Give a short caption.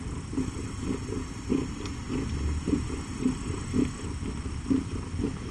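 A mother cat purring steadily and low while nursing her kittens, with scattered faint clicks over it.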